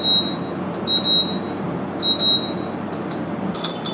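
Faema Faemina coffee machine's control panel beeping three times, each high tone about half a second long and a second apart, as its buttons are pressed. Near the end, coffee beans start to clatter into a Timemore Chestnut Slim metal hand grinder.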